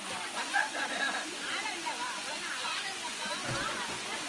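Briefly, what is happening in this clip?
Waterfall pouring down a rock face, a steady rush of water, with people's voices talking over it.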